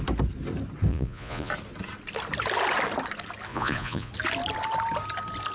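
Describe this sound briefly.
Canoe being paddled.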